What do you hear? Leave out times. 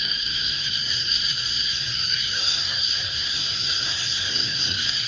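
Steady, unbroken insect chorus with a continuous high-pitched drone, with faint light rustling.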